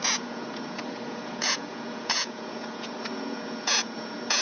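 Welder striking six short tack welds, each a brief crackling hiss, in three pairs spaced about two seconds apart, over a steady low hum. The tacks join angle iron onto steel coupling nuts.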